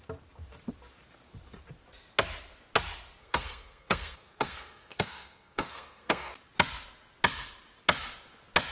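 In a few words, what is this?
hammer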